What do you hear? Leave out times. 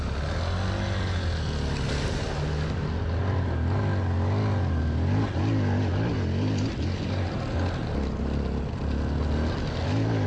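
Dual-sport motorcycle engine running while under way, its pitch rising and falling as the throttle opens and closes.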